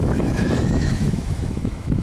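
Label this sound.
bird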